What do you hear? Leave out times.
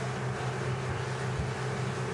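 Speedboat engine running steadily at speed, a low drone, over the rush of water churning past the hull.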